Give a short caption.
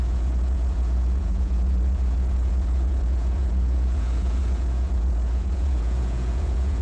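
Motor vehicle's engine and road noise heard from inside the cabin while driving.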